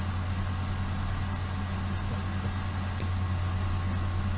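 A steady low hum with an even hiss, and a single short click about three seconds in.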